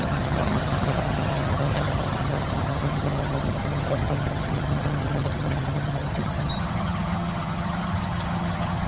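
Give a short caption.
Diesel engine of a Shantui crawler bulldozer running steadily as it pushes a load of wet soil.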